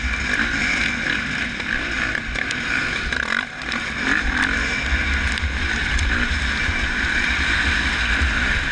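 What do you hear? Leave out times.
Motocross bike engine revving up and down under race load, heard from a camera mounted on the bike, with heavy low wind rumble on the microphone and scattered knocks from the rough dirt track.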